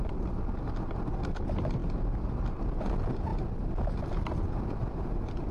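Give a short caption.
Vehicle driving, heard from inside the cab: the engine and road noise make a loud, steady low rumble with a rattling clatter, its pitch shifting with speed.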